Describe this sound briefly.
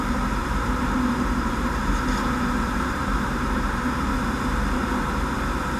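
Fire engine's engine and pump running steadily to supply the deck gun.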